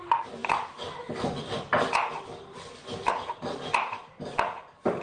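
Kitchen knife chopping shallots and red chillies on a wooden cutting board, about seven sharp, irregularly spaced knocks of the blade against the board.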